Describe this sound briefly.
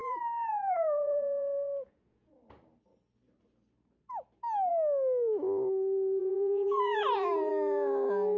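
Two Siberian huskies, one a puppy, howling together.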